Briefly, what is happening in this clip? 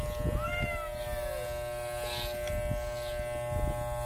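Wahl electric hair clippers, used without a comb attachment, buzz steadily as they shave matted fur off a calico cat. The cat meows in protest several times, short arching cries, and there are louder, rougher stretches where the clippers work through the mats.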